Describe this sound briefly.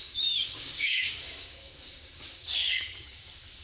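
Newborn long-tailed macaque crying in about ten short, high-pitched squeals, some sliding up and down in pitch: infant distress calls while its mother handles it.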